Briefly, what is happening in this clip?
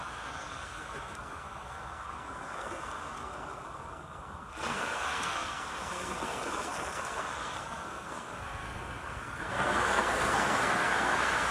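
Small waves washing against the foot of a concrete seawall, with wind buffeting the microphone.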